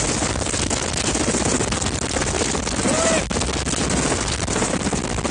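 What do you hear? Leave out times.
Mi-8 helicopter's twin turboshaft engines and main rotor at take-off power close by, as it lifts off with an underslung fire bucket and climbs away, rotor wash buffeting the microphone.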